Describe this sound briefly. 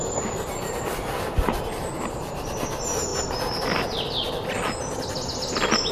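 Outdoor ambience: a steady rushing background with birds chirping.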